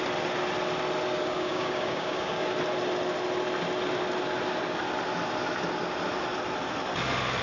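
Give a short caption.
John Deere 1025R compact tractor's three-cylinder diesel running a PTO-driven Tufline rotary tiller through garden soil: a steady engine and gearbox drone with the tines churning dirt.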